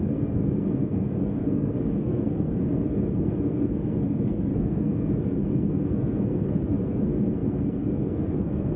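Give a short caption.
Steady drone of an Airbus A320's engine and airflow heard inside the cabin beside the engine as the airliner descends on approach to land.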